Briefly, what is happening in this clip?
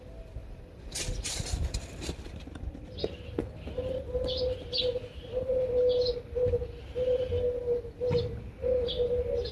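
Doves cooing over and over in a low, even tone, with small birds chirping briefly above them.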